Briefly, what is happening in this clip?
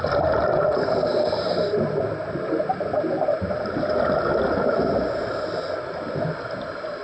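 A scuba diver's regulator breathing underwater.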